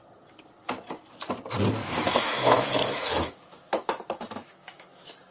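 Push broom with stiff bristles sweeping across a concrete floor: a few sharp knocks, then a long loud scrape in the middle, then a quick run of knocks and taps.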